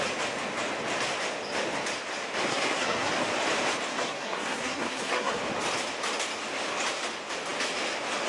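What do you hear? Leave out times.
Indian Railways passenger coach running at speed over a steel truss bridge, heard from the open coach doorway: a steady loud rumble of wheels on rails with sharp clicks as the wheels cross rail joints.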